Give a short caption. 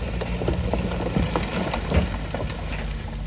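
Heavy diesel earthmoving machinery working rock.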